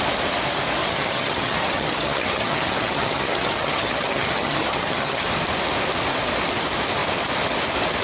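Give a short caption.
Steady rushing of a swollen, muddy stream in flood, mixed with the patter of falling rain.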